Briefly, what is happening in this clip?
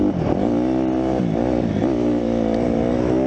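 Honda motocross bike's engine being ridden hard, the revs climbing and falling again and again as the rider accelerates, shifts and rolls off, heard from the rider's seat.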